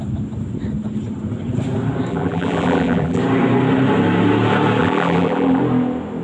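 A motor vehicle's engine running close by. It swells from about one and a half seconds in, is loudest in the middle and cuts off shortly before the end. Voices are heard around it.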